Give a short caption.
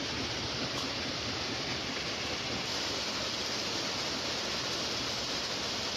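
A 120 TPH stone crusher plant running: the crusher, screens and conveyors together make a steady, loud, dense noise that never lets up.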